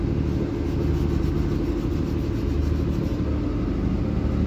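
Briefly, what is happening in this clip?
Fishing boat's engine running steadily under way, a loud, even low drone, with the rush of water along the hull.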